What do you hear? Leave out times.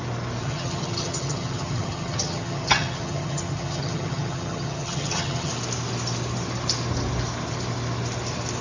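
Stuffed zucchini blossoms frying gently in shallow oil.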